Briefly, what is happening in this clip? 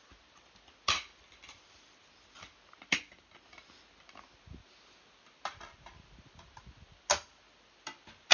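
Several sharp plastic clicks and snaps from a DVD case being opened and the disc unclipped from its hub and put into a portable DVD player.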